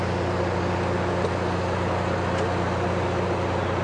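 An engine running steadily at constant speed, a steady low drone.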